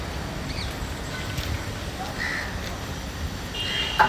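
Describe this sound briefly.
Crows cawing now and then over outdoor street background noise.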